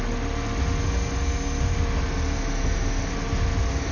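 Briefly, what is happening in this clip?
Radio-controlled 500-size UH-60 Black Hawk scale helicopter in flight, heard from its onboard cockpit camera: a steady high whine from its drive over rotor noise and a heavy low rumble of wind on the microphone. The whine's pitch holds nearly constant, shifting only slightly a few times.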